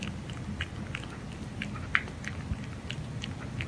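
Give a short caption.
A cat licking up and chewing food crumbs off a wooden tabletop.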